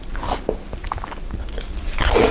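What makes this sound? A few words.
breadstick crunching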